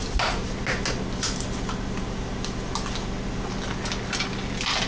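Light clicks and taps of kitchen items being handled, with one sharper knock under half a second in as a plastic shaker can of grated Parmesan is set down on the counter. A soft rustle follows about four and a half seconds in.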